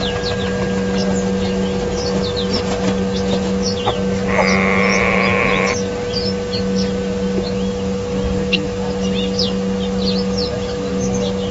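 Many short bird chirps and calls scattered throughout, over a steady low hum. About four and a half seconds in, a buzzing drone joins for about a second and a half.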